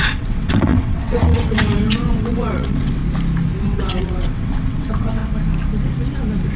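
A sharp knock about half a second in, then a person humming softly in short gliding phrases, with a few small clicks of eating and handling.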